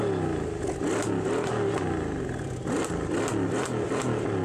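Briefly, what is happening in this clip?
Tuned Mercedes-Benz CLS63 AMG's twin-turbo V8, tuned to 700 bhp, running and being revved lightly at the tailpipes, its pitch rising and falling, with frequent short crackles throughout.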